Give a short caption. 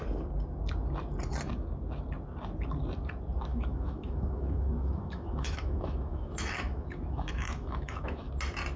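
Close-up chewing and eating sounds of a person eating steamed scallops with vermicelli, picked up by a lapel microphone, with scattered short clicks of a spoon against a scallop shell.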